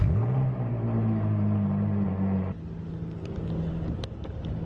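Ferrari 458's V8 cold start: the engine catches and flares sharply up in revs, then holds a loud, steady high idle. About two and a half seconds in the sound drops abruptly to a quieter, steady engine tone.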